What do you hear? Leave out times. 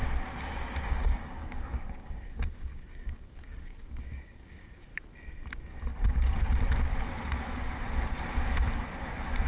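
Mountain bike riding fast down dirt singletrack: wind buffeting the microphone as a low rumble, with tyres crunching over the dirt and scattered rattles and clicks from the bike.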